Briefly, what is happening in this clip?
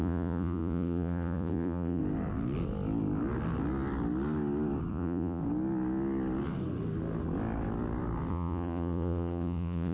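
Race vehicle's engine at racing speed, its pitch repeatedly climbing under acceleration and dropping sharply at gear changes, over a steady rush of noise.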